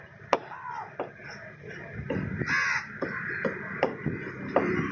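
Heavy cleaver chopping red snapper on a wooden log block: a string of sharp chops at uneven intervals, the loudest right at the start and about half a second in. Crows caw about a second in and again near three seconds.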